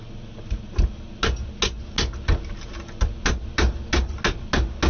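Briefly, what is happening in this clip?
A hammer striking the motor of a Henry vacuum cleaner, smashing the housing apart to free the copper-wound rotor.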